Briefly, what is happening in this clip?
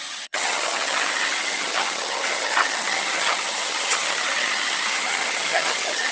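Steady rushing of running water in a wooded garden, with a thin, wavering high call running through it and a few faint chirps.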